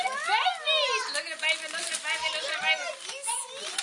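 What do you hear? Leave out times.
Excited, high-pitched voices of adults and children exclaiming over an opened present, starting with a long drawn-out exclamation, with some wrapping paper rustling.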